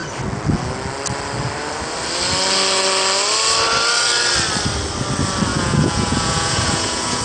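Motor and propeller of a radio-controlled paraglider trike flying low past. Its pitch rises and the sound swells to a peak about three and a half seconds in, then the pitch sinks and the sound eases off to a steadier level.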